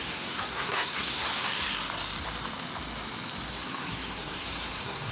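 Cod fillets sizzling in oil on a hot flat-top griddle as they are flipped with a metal spatula: a steady frying hiss over a low, uneven rumble.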